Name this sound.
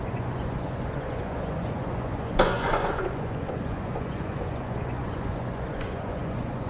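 ambience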